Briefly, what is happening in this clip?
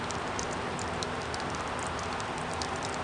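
Steady rush of flowing river water, with many small ticks and patters scattered over it.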